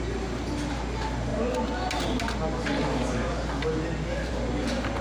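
A few sharp, separate clicks of keys being pressed on a radiotelex terminal keyboard, over a steady low hum and faint voices in the background.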